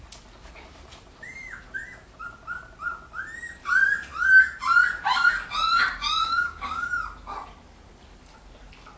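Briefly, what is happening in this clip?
Three-week-old Alaskan Malamute puppies whining.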